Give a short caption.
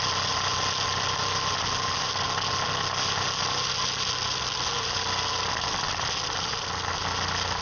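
Vehicle on the move: engine running steadily with wind and road noise on an outside-mounted camera, and a whine that drifts slowly in pitch.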